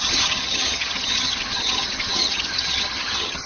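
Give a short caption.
Garden hose spraying water onto a Gleaner combine's air-conditioner condenser to clean it out.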